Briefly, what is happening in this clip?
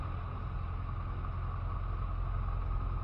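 Cessna 150's Continental O-200 four-cylinder engine and propeller running steadily, a constant low drone heard from inside the cabin.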